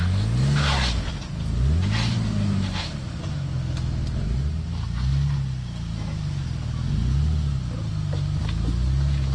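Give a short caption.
Jeep engine revving up and falling back again and again as it crawls over a trail obstacle, with a few sharp knocks.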